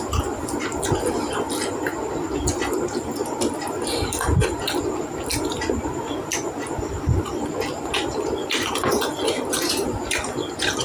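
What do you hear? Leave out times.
Close-up eating sounds: chewing and wet mouth clicks, with a hand squishing rice and curry on a steel plate, as scattered short clicks over a faint steady background hum.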